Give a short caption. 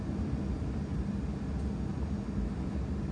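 Cabin noise of a Boeing 737-800 taxiing: the steady low rumble of its CFM56 engines at low thrust.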